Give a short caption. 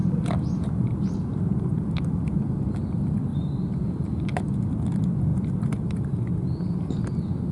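Cats chewing and biting food from plastic trays, heard as scattered small clicks over a steady low rumble.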